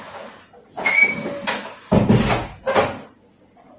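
Plastic wire connector on an air-conditioner blower control board being wiggled in its header, a few rubbing, scraping bursts with a short squeak about a second in and the loudest burst about two seconds in. It is a wiggle test for an intermittent connection at a dry solder joint, the resistance changing as the connector moves.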